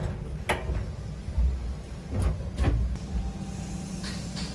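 A steady low rumble with several sharp knocks and clunks, the loudest in the first three seconds, and lighter ticks near the end.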